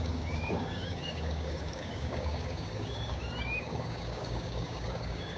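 Outdoor ambience: a steady hiss with short, high bird chirps recurring every second or so.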